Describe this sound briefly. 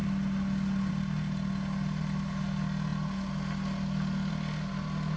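Sakai single-drum road roller's diesel engine running steadily as the roller moves over loose soil, with a low steady hum.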